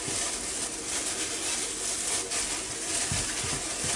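Raw chicken wings, sprayed with cooking spray and coated in seasoning rub, being stirred and tossed by hand in disposable plastic gloves in a glass bowl: a steady wet squishing and rustling.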